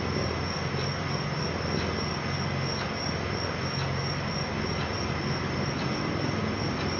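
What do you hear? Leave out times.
Domestic cat purring steadily while being stroked, a low continuous rumble. Over it runs a steady high-pitched whine with faint, evenly spaced ticks.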